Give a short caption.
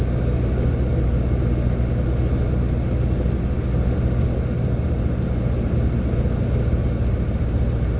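Heavy truck's diesel engine running steadily at cruising speed, heard from inside the cab as an even, low drone mixed with road noise.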